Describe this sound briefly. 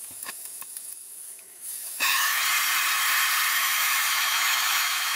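A hand-held gas blowtorch hisses steadily as it heats a small carving-knife blade for hardening.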